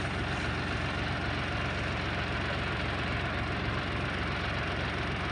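John Deere 5045D tractor's three-cylinder diesel engine idling steadily.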